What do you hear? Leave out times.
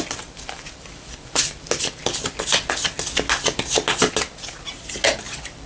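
A Light Seer's Tarot deck being shuffled by hand: an irregular run of soft card clicks and flutters, with a few short pauses.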